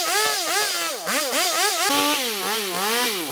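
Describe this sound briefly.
Chainsaw cutting through a dry wooden root, its motor revving up and down again and again as the chain bites into the wood.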